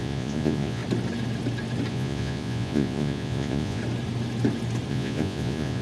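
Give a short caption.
Steady rain during a thunderstorm, with scattered drops tapping close by over a low steady hum.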